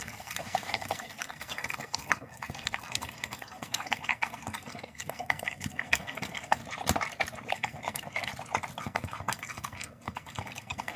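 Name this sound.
dog eating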